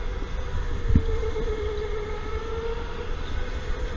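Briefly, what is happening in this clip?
Electric go-kart motor whining as the kart laps.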